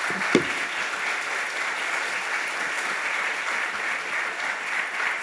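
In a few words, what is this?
applause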